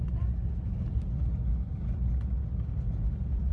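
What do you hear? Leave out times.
Jet airliner cabin noise during landing: a steady, loud low rumble of engines and airflow on short final.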